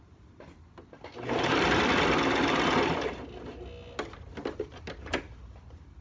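Brother sewing machine running a short stretch of stitching through fabric, starting about a second in and stopping about two seconds later. A few light clicks follow.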